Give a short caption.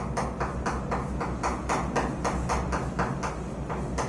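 Chalk writing on a chalkboard.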